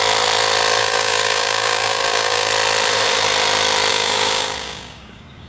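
Slime 12-volt portable air compressor running steadily, pumping air into a motorcycle tire to seat its beads, with an even mechanical hum and hiss. It fades out over the last seconds.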